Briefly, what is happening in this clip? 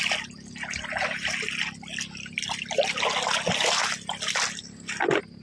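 Water splashing and dripping in irregular bursts as hands scoop lake water at the shoreline and let it run off, with a few sharp clicks among the splashes.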